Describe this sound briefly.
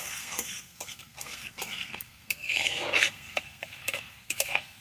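A metal spatula stirring and scraping vegetable soup in a hot metal wok.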